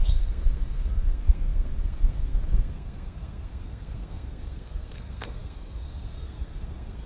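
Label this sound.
wind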